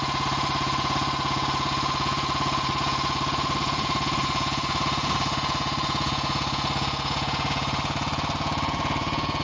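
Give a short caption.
1967 BSA 350 single-cylinder motorcycle engine idling at a fast, steady tickover.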